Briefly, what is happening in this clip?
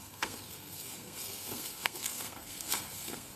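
Irregular footsteps and scuffling on wood-chip ground and on the steps of a playground structure, a string of short crunches and taps.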